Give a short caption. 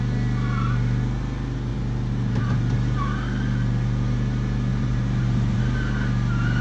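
Riding lawn mower's small engine running steadily under load as it tows a pickup truck.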